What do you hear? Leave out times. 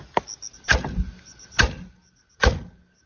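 Sharp blows of a tool on bamboo.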